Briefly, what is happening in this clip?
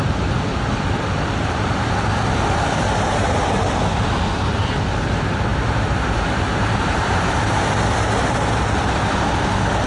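Police sirens sounding from passing patrol cars over a steady rumble of engines and traffic.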